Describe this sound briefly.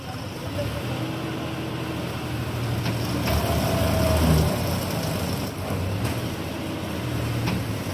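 Dasmesh 912 4x4 combine harvester's diesel engine working hard as the machine struggles, bogged in deep mud.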